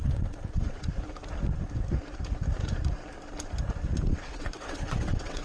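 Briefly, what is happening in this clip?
Mountain bike rattling over cobblestones: irregular knocks and clatter from the wheels and frame, with heavy low thuds as the tyres hit the bigger stones.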